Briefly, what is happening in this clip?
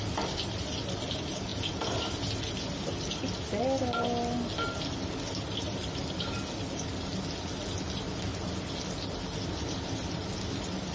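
Flour-battered eggplant sticks deep-frying in oil in a wok, a steady sizzle, with a few sharp clicks of the metal spatula against the wok.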